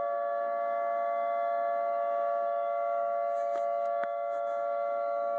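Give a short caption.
Outdoor civil defense sirens sounding the tsunami warning: a steady, chord-like tone of several pitches held level, neither rising nor falling, with small swells in loudness.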